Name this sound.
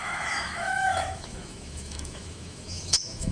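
lovebird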